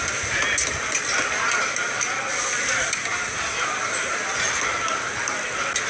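Karahi of dumba mutton sizzling in an iron wok over a wood fire: a steady hiss with scattered sharp clicks from the metal ladle and the crackling firewood.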